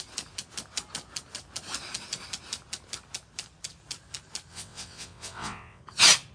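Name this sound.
firework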